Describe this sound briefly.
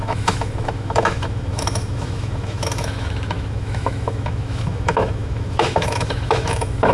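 Socket ratchet and small metal tools clicking and clinking in irregular, separate clicks while working at tight screws in a wooden radio cabinet base, over a steady low hum.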